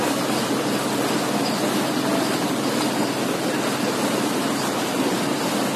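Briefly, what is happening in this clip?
Motorboat under way: a steady engine drone under an even rushing noise of water and air.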